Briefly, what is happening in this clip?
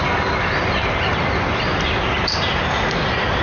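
Steady outdoor nature ambience: an even hiss with faint, scattered bird chirps and a few sharp high ticks.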